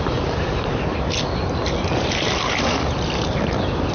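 Water poured from a bucket splashing onto a carp lying on an unhooking mat, wetting the fish. The pouring comes twice, the second starting near the end, with a short click a little over a second in.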